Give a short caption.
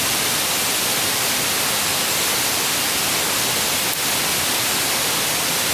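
Steady rush of a shallow rocky forest stream: an even, unbroken hiss of running water.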